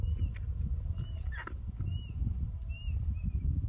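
About five short, high squeaky calls from a small animal, each rising then falling in pitch, over a low wind rumble on the microphone. A brief rustle comes about halfway through.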